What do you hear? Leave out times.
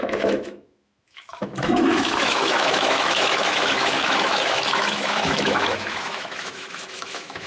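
Toilet flushing.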